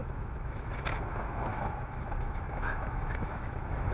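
Steady low hum of a stopped car idling, heard from inside the cabin, with faint muffled voices now and then.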